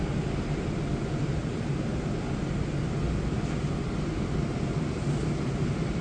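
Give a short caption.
Steady low hum and rumble inside a subway car standing at a platform.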